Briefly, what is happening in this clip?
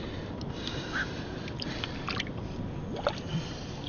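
Water splashing and sloshing at the side of an inflatable boat as a small wels catfish is released back into the lake.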